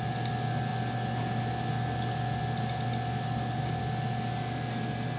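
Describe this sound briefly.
A steady machine hum: a low drone with a couple of higher steady tones over a light hiss, unchanging throughout.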